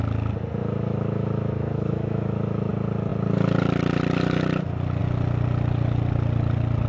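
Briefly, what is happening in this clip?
Yamaha SR400's single-cylinder four-stroke engine running under way through a Goods tapered cone slip-on muffler.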